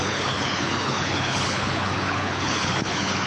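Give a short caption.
Paper straw machinery running.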